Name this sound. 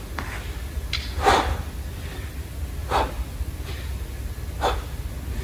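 breathing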